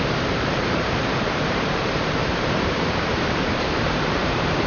Scarborough, UK - Autumn, Peasholm Park, Scarborough, UK
Binaural field recording Autumn, Peasholm Park, Scarborough, UK
Waterfall, ducks, other bird life